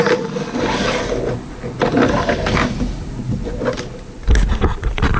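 Plastic dolls and toy pieces being handled and moved about, with rustling scrapes and a few short knocks around the middle and near the end.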